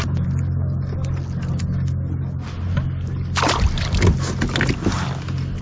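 Fishing gear being handled on a kayak: a cluster of sharp clicks and rattles about three and a half seconds in, over a steady low hum.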